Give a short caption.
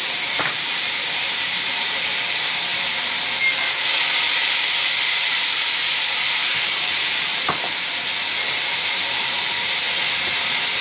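Vertical band saw ripping a mango log into planks: a loud, steady, high-pitched rushing noise.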